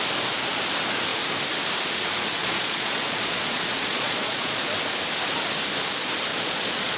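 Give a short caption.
A waterfall about 20 m high, its water falling in a steady rush.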